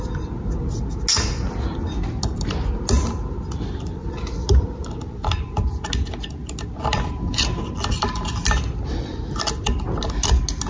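Small irregular clicks and light scrapes of a metal pick working a white spacer out of a Ski-Doo QRS secondary clutch, with a few sharper ticks, the loudest about a second in.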